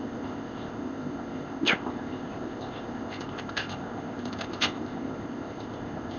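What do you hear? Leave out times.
Close-up eating sounds: fingers squishing through rice and grilled tilapia, with soft mouth clicks and a few sharp crunches of chicharon (pork cracklings) being bitten.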